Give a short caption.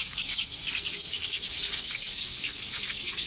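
Black-browed reed warbler singing: a rapid, unbroken run of high, varied chattering notes.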